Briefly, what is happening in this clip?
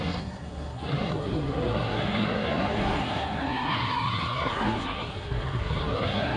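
Whine of an FPV quadcopter's brushless motors and folding propellers, its pitch following the throttle.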